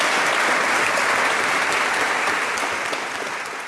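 Audience applauding, a dense patter of many hands clapping, fading away near the end.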